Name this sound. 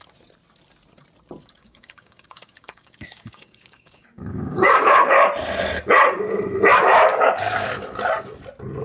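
dog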